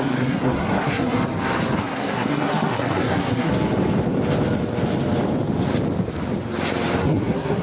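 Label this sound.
jet engine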